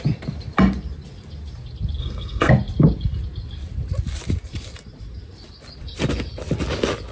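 Ceramic plate knocking against a glass bowl and a wooden table as the bowl is turned out onto it: one sharp knock about half a second in and two more close together about two seconds later. Near the end, plastic cling wrap crinkling as it is handled.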